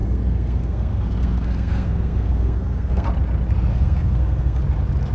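A steady low engine rumble that cuts in abruptly a moment in and runs on evenly.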